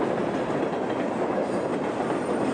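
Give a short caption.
Steel wheels of a long freight train's cars rolling past close by, a steady loud rumble on the rails.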